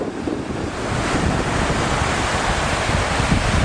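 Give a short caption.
Ocean surf.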